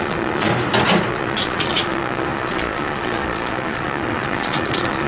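Steady low room noise with a few faint clicks.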